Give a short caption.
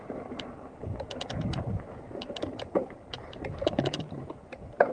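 Mountain bike rolling over a dry, leaf-covered dirt trail: an uneven rumble from the tyres and frame, with many irregular sharp clicks and rattles from the bike and from leaves and twigs under the wheels.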